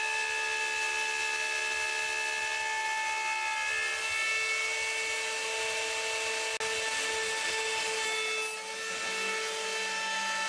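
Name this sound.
CNC router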